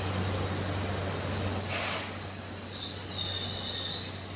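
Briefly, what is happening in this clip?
TER regional multiple unit running slowly past the platform, its wheels squealing in high, wavering tones over a steady low rumble.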